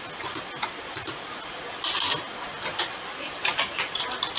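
Computer keyboard typing: a handful of separate keystrokes spaced out, then a quicker run of several near the end.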